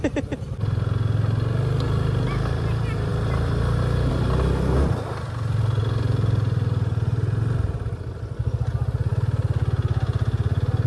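Yamaha motorcycle engine running under the rider at low road speed, a steady fast pulsing of its firing strokes. It starts suddenly after a moment of silence and changes briefly about five and a half seconds in, then carries on.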